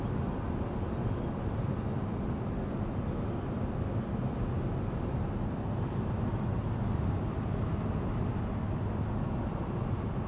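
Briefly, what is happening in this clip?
Steady in-cabin drone of an Audi R8 V10 cruising at an even speed: a low engine hum mixed with road and wind noise, with no revving.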